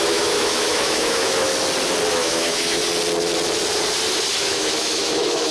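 Several speedway motorcycles, 500cc single-cylinder methanol engines, racing at high revs, with a few engine notes overlapping into one loud, continuous sound.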